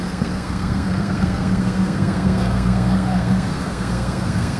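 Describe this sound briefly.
A military bugle call.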